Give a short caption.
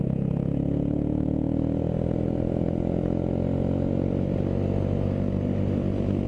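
Motorcycle engine running at road speed, its note slowly rising for much of the time.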